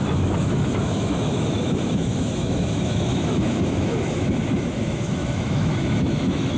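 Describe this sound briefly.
A steam passenger train rolling slowly past at close range.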